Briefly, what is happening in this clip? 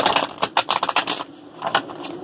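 A tarot deck being shuffled by hand.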